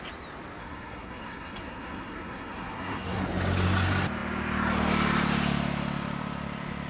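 A road vehicle passing by on the highway. Its engine hum and tyre noise build up, are loudest a little past halfway, and then fade away.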